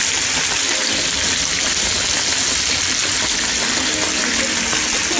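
Breaded fish fillets deep-frying in a pan of hot oil: a steady sizzle of bubbling grease.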